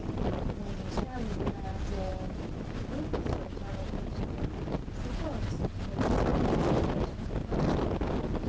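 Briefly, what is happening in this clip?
Wind buffeting the microphone on the open deck of a moving catamaran, over the rush of water churned up by the boat.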